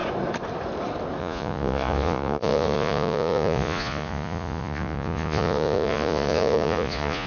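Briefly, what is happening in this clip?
Skateboard wheels rolling on smooth concrete with a continuous rumble, broken by several sharp clacks of the board.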